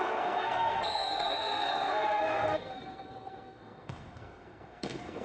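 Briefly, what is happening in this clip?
Volleyball being struck in a rally.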